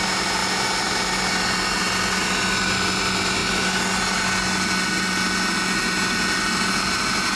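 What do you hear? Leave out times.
Electric food processor motor running steadily at full speed, churning a thick garbanzo-bean, oat and pecan-meal burger mixture into a paste. A loud, even hum with a fainter whine above it.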